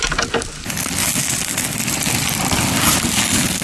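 Vegetables sizzling in a skillet over a crackling campfire, with a short clatter at the start. The sizzle grows denser about a second in, as the last ingredient, tomatoes, goes into the hot pan.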